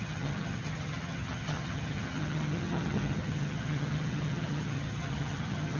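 Heavy diesel engine of a wheel loader idling steadily, growing a little stronger about two seconds in.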